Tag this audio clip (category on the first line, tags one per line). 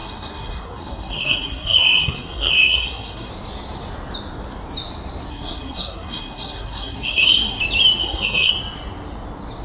Soundscapes > Nature
ambience
birds
field
nature
recording